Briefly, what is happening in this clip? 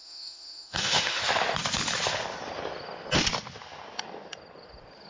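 Shotgun shots.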